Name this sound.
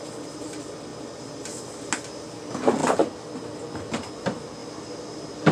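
kitchen handling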